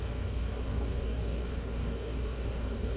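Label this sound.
rumble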